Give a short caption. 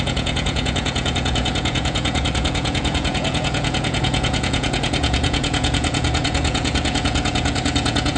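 John Deere Model R's big-bore two-cylinder diesel engine working hard under load while pulling a weight-transfer sled: a steady, rapid run of evenly spaced exhaust beats.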